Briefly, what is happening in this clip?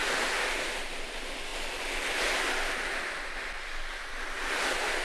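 Two clothes brushes stroked over a cushion, a foley imitation of sea surf.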